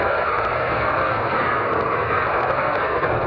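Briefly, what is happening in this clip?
Jet engine roar from the Airbus Beluga XL2's twin turbofans.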